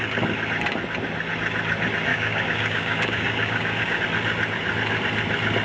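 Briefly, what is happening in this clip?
International Harvester tractor engine running steadily under way, with a fast, even exhaust beat.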